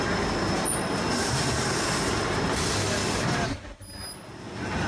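Automatic film-cutting machine running, a steady mechanical noise with a constant low hum and a thin high tone. The loudness dips sharply for about a second past the middle, then comes back.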